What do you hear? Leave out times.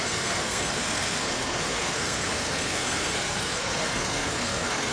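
Shearing handpiece on a motor-and-drive-shaft shearing plant running steadily as the belly wool is shorn off a lamb: an even, loud hiss-like noise with no clear pitch.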